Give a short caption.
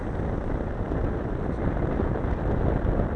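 Steady rush of wind and engine noise picked up by the onboard microphone of a large radio-controlled model airplane in flight.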